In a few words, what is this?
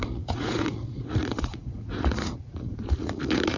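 cornstarch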